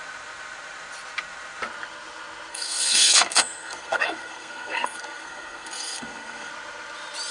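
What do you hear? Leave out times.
Handling sounds of a plywood dust-collector arm and PVC pipe being fitted and adjusted: scattered light clicks and knocks and a few short scraping rustles.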